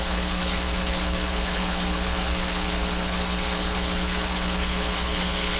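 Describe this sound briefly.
Steady electrical mains hum with a buzzy stack of overtones, carried on the eagle webcam's audio feed and unchanging throughout.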